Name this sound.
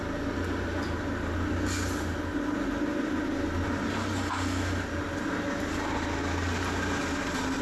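pry tool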